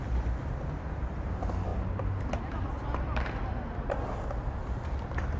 Skate Park, Nova Gorica, Slovenia - Sounds of a skater and chatting
The sound of a lonely skater in the skate park in Nova Gorica with some distant chatting.